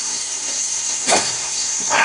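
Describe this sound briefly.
Steady, pulsing insect chirring.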